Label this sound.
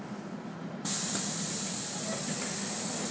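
bus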